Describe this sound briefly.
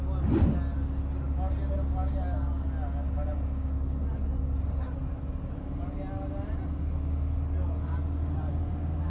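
Steady low drone of a moving vehicle's engine and road noise heard from inside the cabin, with faint voices in the background.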